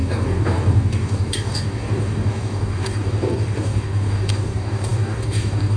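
Chopsticks stirring and lifting noodles out of a bowl of soup, with scattered light clicks against the bowl, over a steady low hum.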